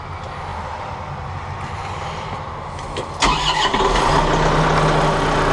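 Massey Ferguson 1700-series compact tractor's diesel engine being started: the starter cranks it, and about three seconds in it catches and settles into a steady run.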